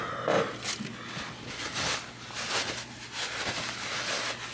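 Paper towel rustling softly as grease is wiped off the fingers, with a few brief handling noises in the first second.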